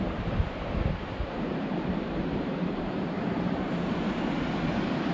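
Mountain stream rushing over rocks, a steady hiss of white water, with wind buffeting the microphone.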